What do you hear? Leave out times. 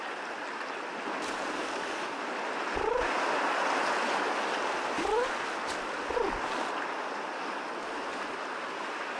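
Steady wash of waves on a shore.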